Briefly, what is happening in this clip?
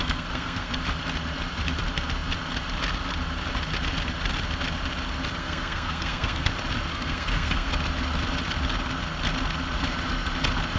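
Kawasaki Vulcan 900 LT's V-twin engine running steadily at highway cruising speed, under a heavy rush of wind over the microphone.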